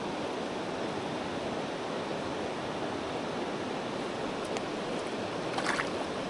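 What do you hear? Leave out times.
Steady rushing of a shallow, rocky river flowing close by.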